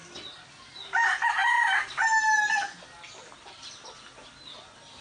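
A rooster crowing once: a loud call of nearly two seconds, starting about a second in, in two parts with a short break in the middle. Faint bird chirps sound around it.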